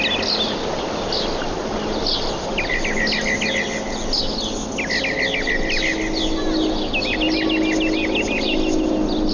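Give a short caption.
Small birds chirping and singing in many short trills over a steady rushing background noise.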